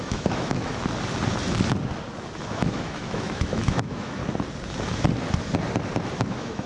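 Ground firework fountains spraying sparks: a continuous hissing rush dotted with many sharp crackles and pops.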